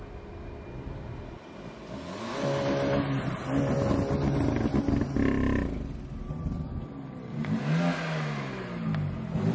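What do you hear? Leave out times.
A car engine revving.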